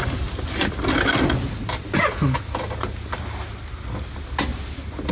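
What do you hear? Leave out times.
Scattered light clicks, knocks and rustling as hands handle thick supply wires at a circuit breaker inside an air handler's sheet-metal electrical compartment.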